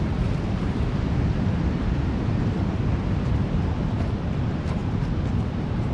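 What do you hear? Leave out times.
Steady low rumble of wind on the microphone over the wash of sea surf.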